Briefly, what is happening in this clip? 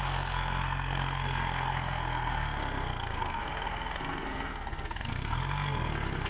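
Farm tractor's diesel engine running steadily as it pulls a disc plough through wet paddy soil.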